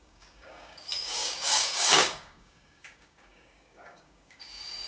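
Cordless drill-driver running, driving mounting screws: one run of about a second and a half with a high motor whine, then a shorter run near the end.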